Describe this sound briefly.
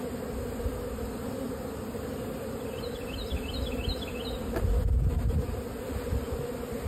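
Honeybees buzzing in flight around the hive entrance, a steady hum throughout.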